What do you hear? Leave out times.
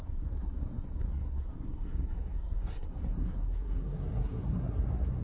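Car driving on a gravel road, heard from inside the cabin: a steady low rumble of engine and tyres on loose gravel, with a few faint clicks scattered through it.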